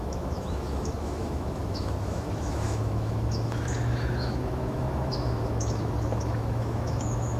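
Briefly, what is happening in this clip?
Many short, high calls of small songbirds scattered throughout, over a low steady hum.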